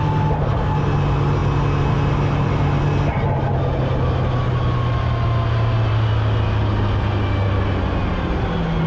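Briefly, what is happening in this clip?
Mitsubishi Lancer Evolution VII's turbocharged four-cylinder engine running under light load, heard from a camera mounted low on the car.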